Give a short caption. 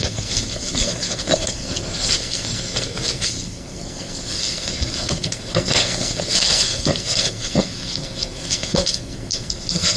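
A kitten clawing, scrambling and batting inside a thin cardboard soda-can box, with irregular scratching, rustling and tapping of the cardboard.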